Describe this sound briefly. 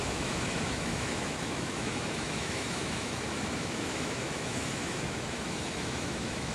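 Muddy flash-flood water rushing past, a steady, dense noise of fast-moving water.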